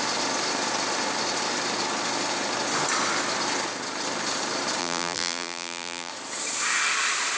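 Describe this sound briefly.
Accumulator blow moulding machine running with a steady mechanical noise.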